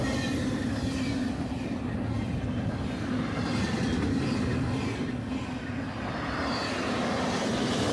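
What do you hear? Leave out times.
Double-stack intermodal well cars rolling past at close range: steady, loud wheel-on-rail rumble, with faint high-pitched wheel squeal ringing over it.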